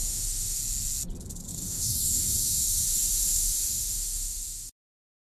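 A snake's steady, high hissing warning sound over a low rumble. It dips briefly about one and a half seconds in and cuts off suddenly near the end.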